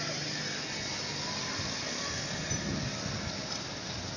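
Road traffic: motorcycles riding past with their engines running, over a steady background of street noise, a little louder about two and a half seconds in.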